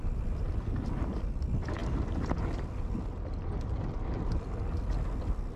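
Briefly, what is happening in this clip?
Mountain bike ridden along a dirt forest trail: wind buffets the action camera's microphone over the tyre noise, with frequent clicks and knocks from the bike rattling over bumps.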